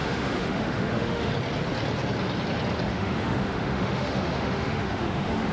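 Steady din of city traffic: an even hiss of passing vehicles over a low engine hum.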